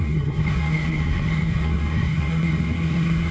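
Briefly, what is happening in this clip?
Spec Miata race car's four-cylinder engine running hard at high, nearly steady revs, picked up by an onboard camera along with wind and road noise.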